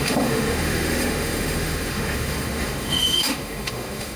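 Street background noise: a low rumble that eases off about two seconds in, with a short click under half a second in and a sharper click with a brief high tone a little after three seconds.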